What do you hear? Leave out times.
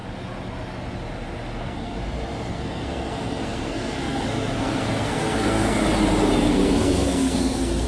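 Fire engines responding to a call: steady engine rumble.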